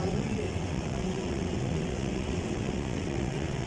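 A steady, loud, low rumble of background noise with no breaks, and faint voices at the start.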